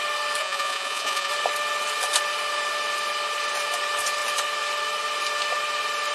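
Plastic sheeting crackling lightly in a few scattered clicks as a magnetic entry strip is pressed onto it, over a steady hiss with a constant whine.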